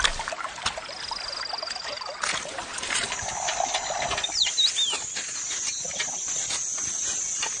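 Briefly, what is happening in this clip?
A bird chirping again and again in short rising-and-falling calls over a steady rush of running stream water, with scattered clicks and clatter of cooking and eating.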